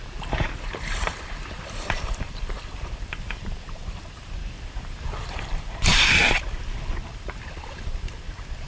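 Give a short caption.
Creek water splashing and sloshing.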